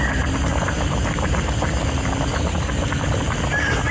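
Pot of sour fish soup simmering, a steady crackle of small bubbling pops, with a brief sharper sound near the end.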